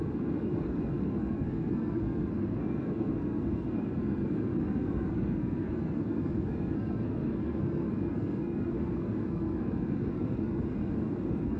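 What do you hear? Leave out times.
Steady noise of a Boeing 737-800's CFM56 jet engines and rushing airflow, heard inside the passenger cabin during the descent to land with flaps extended.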